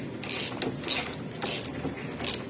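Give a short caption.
Hand work on a front-loading washing machine's parts during a bearing change.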